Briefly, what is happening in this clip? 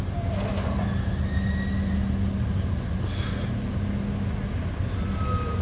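Mack front-loader garbage truck running.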